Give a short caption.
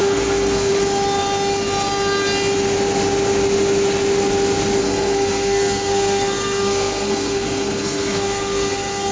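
CNC router spindle running with a steady high whine while the bit cuts a board, over a wide cutting and dust-extraction hiss.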